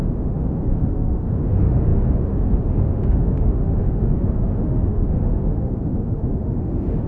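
Gale-force wind buffeting a microphone muffled under a coat: a steady low rumble with no break.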